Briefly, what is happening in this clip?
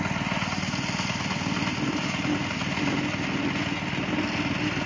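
Petrol-engined vibratory plate compactor running steadily, its small engine and plate rattling hard as it tamps loose sand.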